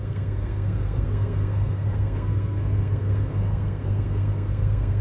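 A steady low hum under a faint even hiss.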